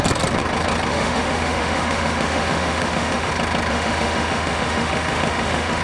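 Ford 5000 tractor engine, just started and running steadily at an even speed; it comes in abruptly at the start.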